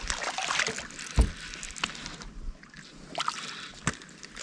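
Water lapping softly against a small boat's hull, with a few scattered light knocks.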